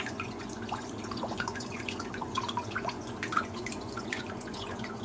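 Water dripping and trickling into a fish-rearing tank: many small, irregular plinks over a steady low hum.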